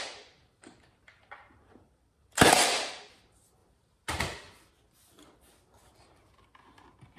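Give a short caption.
Cordless brad nailer driving nails into the painted wood box.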